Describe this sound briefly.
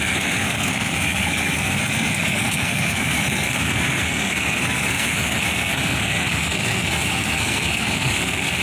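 Tractor-mounted paddy combine harvester on a John Deere 5055E tractor running steadily as it cuts rice in a muddy field: the tractor's diesel engine together with the harvester's cutter and threshing machinery, a continuous even drone.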